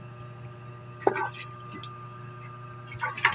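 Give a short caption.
Freshly caught fish being handled in a basin: faint wet slaps, drips and scattered small clicks as hands move the slippery fish around.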